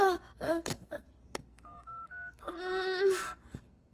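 Phone keypad beeps as a number is dialled: three short tones, each a little higher than the last, about two seconds in. Shortly after comes a brief held pitched tone.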